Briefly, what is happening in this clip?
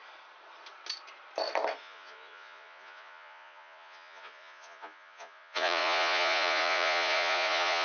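A few sharp metal clinks and knocks as the brass blank is reset in the lathe chuck.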